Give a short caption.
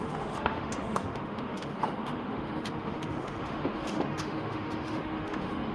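Close-miked eating by hand: wet chewing of rice and chicken curry with many small mouth clicks and light ticks.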